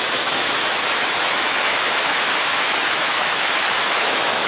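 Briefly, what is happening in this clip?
Steady rushing noise of a BMW E36 M3 race car at speed, mostly wind and road noise over the onboard camera's microphone. The engine is heard only faintly, its pitch sliding a little a couple of times.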